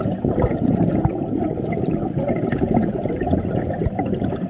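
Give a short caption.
Muffled underwater gurgling and bubbling from a scuba diver, heard through an underwater camera, churning on without a break.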